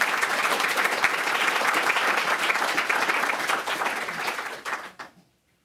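Audience applauding: dense, steady clapping that fades out and stops about five seconds in.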